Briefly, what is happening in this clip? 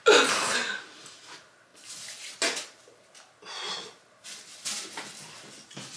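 A man coughing in sharp fits.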